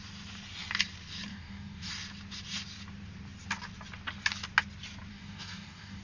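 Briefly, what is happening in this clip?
Soft paper rustles and light taps from the pages of a handmade paper journal and a paper tag being handled, over a faint steady low hum.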